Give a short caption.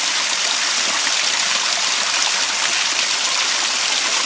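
Small artificial waterfall in an aviary, water trickling and splashing steadily over rocks.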